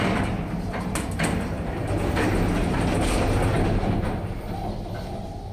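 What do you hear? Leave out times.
ЩЛЗ (Shcherbinka) 630 kg elevator.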